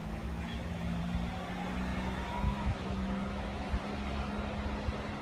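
A road vehicle's engine humming steadily, mixed with a low rumble of wind on the microphone.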